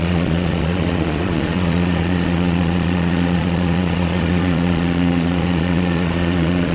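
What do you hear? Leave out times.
Caterpillar 615C elevator scraper's diesel engine running steadily as the machine moves forward loading soil, its cutting edge in the ground and the elevator turning.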